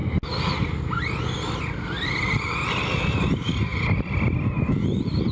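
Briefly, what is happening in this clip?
Arrma Big Rock electric RC monster truck driving on a dirt track: its motor and drivetrain whine rising and falling in pitch with the throttle over and over, over the rumble of its tires on the dirt.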